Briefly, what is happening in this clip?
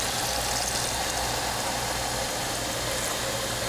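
Fountain soda dispenser pouring Dr Pepper into a foam cup of ice.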